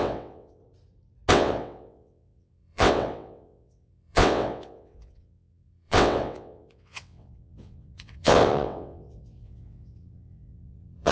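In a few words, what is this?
pistol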